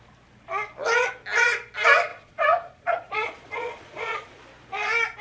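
Several sea lions barking in a rapid series of about a dozen short barks, starting about half a second in.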